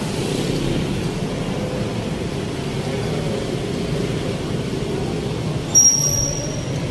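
Steady street traffic noise from passing cars and motorcycles. About five and a half seconds in comes a brief, loud, high-pitched squeal lasting about a second.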